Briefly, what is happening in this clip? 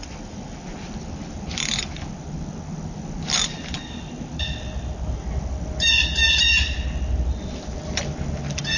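Hand ratchet wrench clicking in short, separate bursts while a new grease (zerk) fitting is threaded into the bucket-pin boss of a mini excavator.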